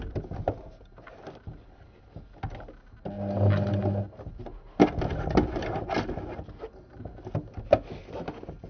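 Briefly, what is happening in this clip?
Electric sewing machine stitching in short bursts.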